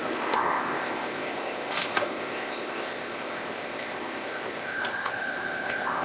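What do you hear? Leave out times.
A few light metallic clicks and taps of a hex key working the small fastening screws on a stepper-motor mount, over a steady background hiss.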